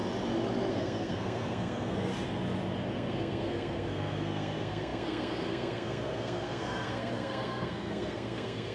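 Several small-engine dirt-track race cars running at speed together, a continuous engine drone with the pitch swinging up and down as cars pass.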